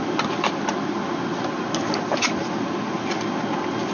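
Card stock and a plastic die-cutting machine being handled: faint rustling with scattered light clicks, and one sharper click about halfway through.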